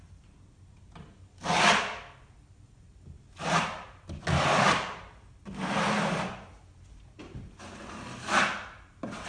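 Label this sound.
taping knife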